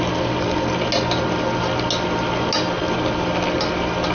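Chopsticks stirring and turning greens in a metal cooking pot, with three sharp clicks of the chopsticks against the pot about a second apart, over a steady low hum.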